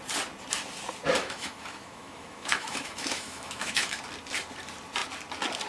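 Cellophane and gift wrap crinkling and rustling in short, irregular crackles.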